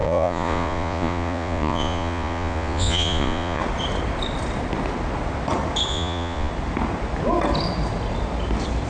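Tennis ball being struck by rackets and bouncing on the court during a rally: sharp knocks roughly every one to two seconds, with short high-pitched squeaks between them.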